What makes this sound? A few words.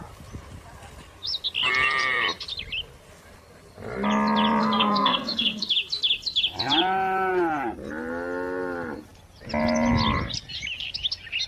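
cattle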